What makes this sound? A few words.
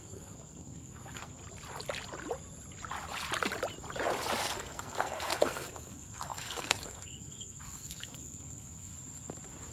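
wading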